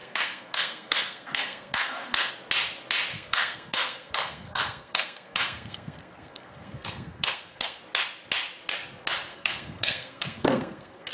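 Claw hammer striking a microwave oven transformer over and over, knocking the copper winding out of its steel core. The sharp blows come in an even run of about two to three a second, ending with a couple of harder blows.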